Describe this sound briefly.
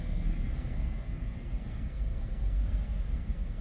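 Steady low road rumble heard inside a moving car's cabin, from its tyres and engine on a highway.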